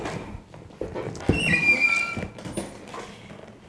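Barber chair being swivelled by hand: a few light knocks and a brief high-pitched squeak about one and a half seconds in.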